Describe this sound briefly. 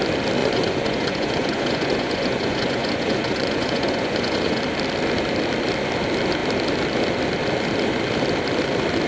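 Buell 1125R motorcycle at riding speed: a steady rush of wind and road noise over the drone of its V-twin engine, holding even throughout.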